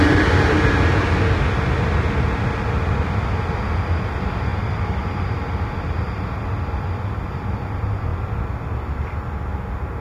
897e AB quiet train passing 16 15 22-02-27 MixPre-515
This is a stereo recording of a quiet modern train passing.
The recording position was below the tracks, as the tracks were on the embankment.
897e AB KRAKÓW quiet train passing 16_15 22-02-27 MixPre-515
modern-train, tracks, railroad, train, quiet-train